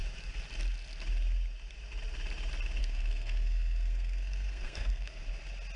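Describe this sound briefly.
Onboard sound of a racing kart's engine running hard, its note rising and falling with the throttle through the corners, with wind rumbling on the camera microphone.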